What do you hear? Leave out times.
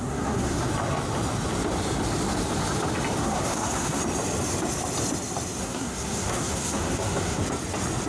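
Steam-hauled passenger train rolling slowly past over station pointwork.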